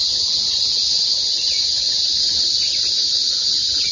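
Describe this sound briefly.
Steady, high-pitched chorus of insects in summer woodland.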